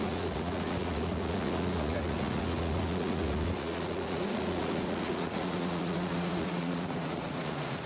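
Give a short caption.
A 45-foot Hatteras sport-fishing boat's engines running underway.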